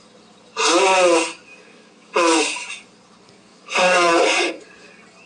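A woman blowing her nose hard into a tissue, four loud blows about a second and a half apart, each with a wavering honk, heard through a TV's speaker.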